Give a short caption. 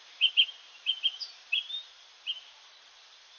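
Several small songbirds singing and calling together.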